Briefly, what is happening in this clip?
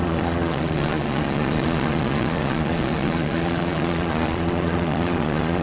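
Komplet compact recycling machine running steadily while it processes material into fine grit.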